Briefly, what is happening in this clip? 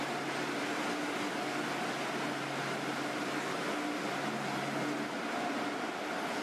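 Car wash machinery running: a loud, steady rushing noise over a low hum.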